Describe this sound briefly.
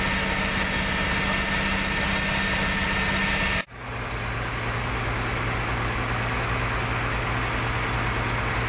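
JCB JS200 tracked excavator's diesel engine running steadily with its hydraulic pump loaded, a rough drone the owner calls snoring badly, the pump very rough.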